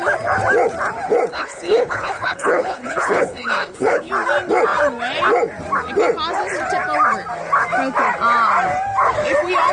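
A chorus of many sled dogs barking and yipping together, overlapping calls that rise and fall without a pause.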